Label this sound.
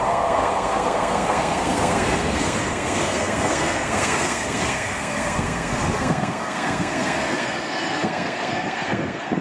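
train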